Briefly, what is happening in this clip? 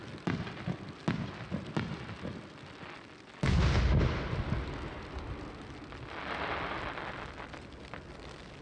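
Large 12-inch shakudama firework shells launching and bursting.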